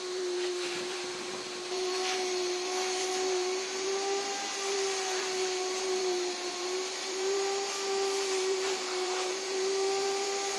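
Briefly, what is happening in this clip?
Stainless-steel wet-and-dry canister vacuum cleaner running steadily: a constant motor whine with a slight waver in pitch now and then, over a rushing hiss of air.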